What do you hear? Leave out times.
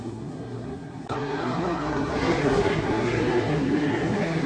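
Dirt-track super stock race car engine running hard as the car laps the oval, its pitch swaying with the throttle.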